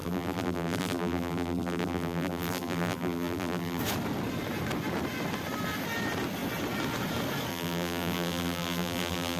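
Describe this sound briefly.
Road noise of a coach and motorcycles passing.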